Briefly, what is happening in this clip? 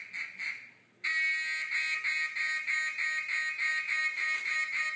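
Duck call blown in a competition calling routine, imitating a hen mallard.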